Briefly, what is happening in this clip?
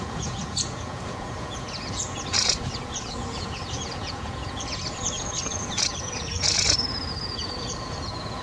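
Outdoor wildlife ambience: many short, high chirps over a few steady hums.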